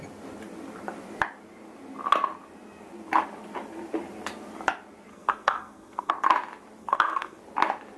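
Pieces of white shele stone being snapped and crumbled between the fingers right at the microphone. It is an irregular run of about fifteen sharp cracks and short dry crunches.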